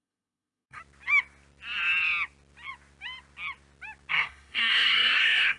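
Monkey calls starting about half a second in: a string of short chattering calls, then, from about four seconds in, long loud screeches.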